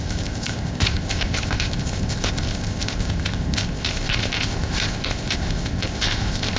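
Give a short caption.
Bare hands squeezing and crushing wet red gritty dirt and crumbled brick into a sticky paste in a plastic bucket: irregular wet squelches and gritty crackles, with sharp clicks now and then. A steady low hum sits underneath.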